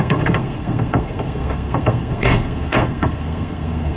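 A glass beer bottle being opened by hand: small clicks and scrapes at the cap in the first second, then a sharp pop about two and a half seconds in and a smaller click half a second later.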